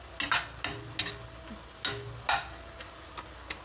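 Steel spatula scraping and knocking against a stainless steel kadai as a thick onion-tomato masala is stirred. About six sharp strikes come in the first two and a half seconds, then a few fainter ones, over a low sizzle of the masala cooking in water without oil.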